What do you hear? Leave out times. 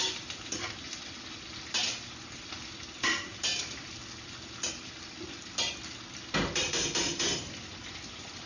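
A spoon stirring food in a stainless steel stockpot.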